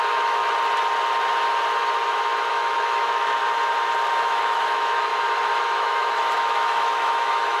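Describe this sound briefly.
Metal lathe running with a steady whine from its motor and gearing while a drill held in the tailstock drill chuck bores into the centre of the spinning bar.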